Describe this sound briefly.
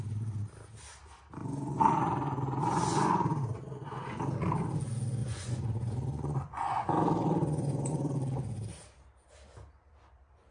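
French bulldogs growling in play while tugging at a plush toy between them.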